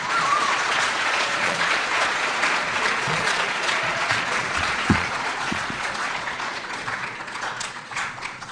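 Audience applauding, a steady patter of many hands that slowly dies away toward the end, with a soft low thump about four and a half seconds in.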